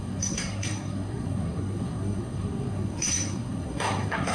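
A few light clinks of a small metal spoon and glassware, then a couple of dull knocks near the end as things are set down on the bar counter.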